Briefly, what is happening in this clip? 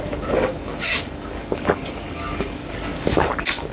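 Close-up chewing of a cake rusk, a soft, dry toasted snack: a run of irregular soft crunches and mouth sounds.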